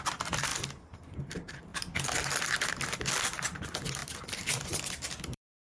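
Dense crinkling and crackling of something being handled, easing briefly about half a second in and cutting off abruptly near the end.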